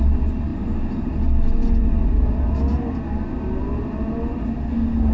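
Hydraulic excavator's diesel engine running under load, heard from inside the cab as a deep steady rumble. Over it, hydraulic whines rise and fall as the boom swings and the bucket dumps and returns, with a surge in loudness about one and a half seconds in.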